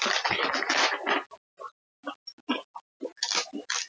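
Plastic snack packaging crinkling in irregular bursts for about two seconds, then a few scattered light taps and rustles of packages being handled.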